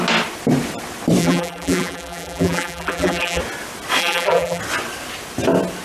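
Wooden knocks, clunks and rubs as a wooden drill-guide strip is handled and set down on a cedar tabletop, about a dozen separate short knocks with the loudest about a second in.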